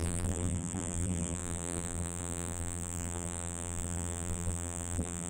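Loud, steady rush of creek whitewater running well above its normal level, a continuous churning roar with no breaks.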